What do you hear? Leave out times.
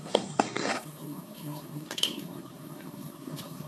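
Two cats crunching dry kibble off a tiled floor: scattered sharp crunches and clicks.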